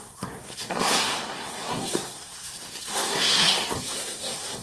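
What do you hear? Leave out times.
Soap-soaked sponges being squeezed and kneaded by hand in thick suds.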